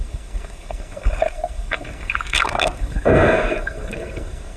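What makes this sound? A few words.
water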